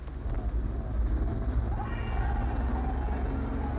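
A heavy vehicle engine, the chasing bus, rumbling low and loud; it swells about half a second in and then keeps going steadily.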